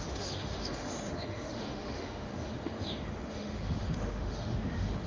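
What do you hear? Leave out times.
Many small birds chirping and twittering in short calls over a steady outdoor noise background.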